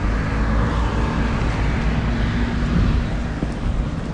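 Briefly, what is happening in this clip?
A car passing on the road alongside.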